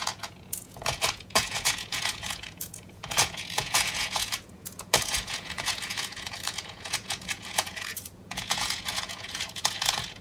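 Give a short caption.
Small plastic beads clicking and rattling against each other and a plastic surface as fingers rake through a loose pile and pick beads out, in irregular bursts of small clatters.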